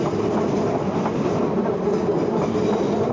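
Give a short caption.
First Capital Connect Class 319 electric train running past on the near track.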